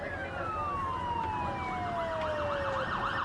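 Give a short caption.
Several fire engine sirens sounding at once: slow rising and falling wails cross over each other.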